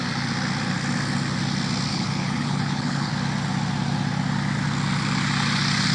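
Waco YKS-6 biplane's Jacobs seven-cylinder radial engine and propeller running steadily, heard from down the airstrip and slowly growing louder.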